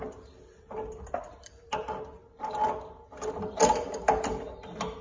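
Adjustable wrench clicking and scraping on a brass water-heater fitting as it is tightened, in about nine irregular strokes as the wrench is turned and reset on the nut.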